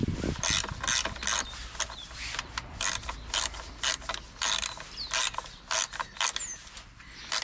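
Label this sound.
ratchet wrench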